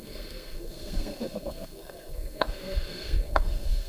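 Low, overlapping chatter of spectators' voices, with three sharp clicks and a low rumble that grows near the end.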